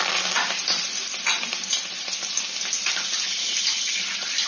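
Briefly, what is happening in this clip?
Fresh curry leaves hitting hot frying oil in a kadai.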